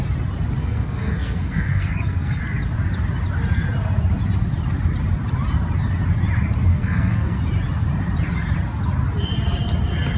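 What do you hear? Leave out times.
Birds calling in the trees, crows cawing among them, in short scattered calls over a steady low rumble.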